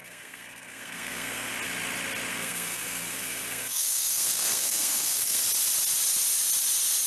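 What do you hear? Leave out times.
Sullivan Palatek D185PJD diesel air compressor blowing off compressed air in a loud, steady hiss.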